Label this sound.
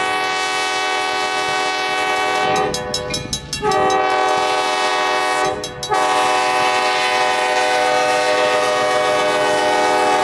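locomotive horn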